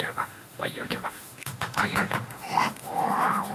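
A man whispering and cooing softly to a puppy, with a few sharp clicks a little past halfway.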